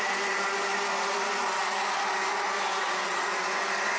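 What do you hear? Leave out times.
Several Rotax 125 Max two-stroke kart engines running hard as a pack of karts laps the circuit: a steady, loud mix of engine whines at several pitches.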